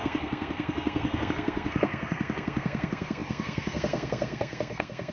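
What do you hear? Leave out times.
Engine-driven sawmill circular saw running steadily while ripping a mindi log into planks, the engine's even beat under the noise of the blade cutting.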